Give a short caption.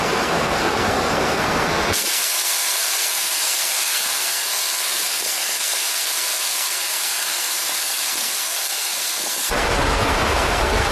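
Rushing water of a small mountain stream running over granite cascades, a steady watery noise.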